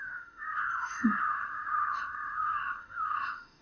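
Pen stylus scratching across a tablet screen while a resistor symbol is drawn: a steady, scratchy hiss lasting about three seconds, broken twice briefly.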